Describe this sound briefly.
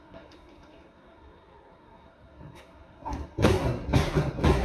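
Hand tools and parts being worked on a dismantled tractor engine.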